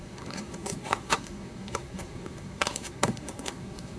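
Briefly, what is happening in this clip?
A small metal tool scraping and picking pressed eyeshadow out of a plastic palette's pans: sharp clicks and taps of metal on plastic with light scraping.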